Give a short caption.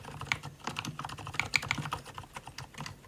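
Continuous fast typing on an Mstone Groove T87A tenkeyless mechanical keyboard fitted with Gateron silent brown switches.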